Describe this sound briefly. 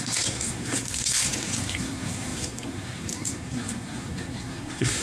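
Plastic wrapper of a Cadbury Fudge chocolate bar crinkling and tearing as it is pulled open by hand.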